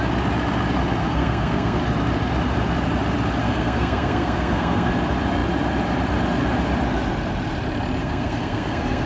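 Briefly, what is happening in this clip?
Crown Sumo rice combine harvester's diesel engine running steadily and loudly as the machine moves through standing rice.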